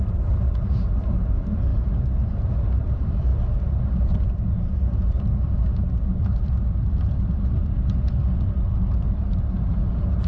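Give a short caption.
Wind buffeting the microphone of a road bike's action camera while riding along, a steady heavy rumble.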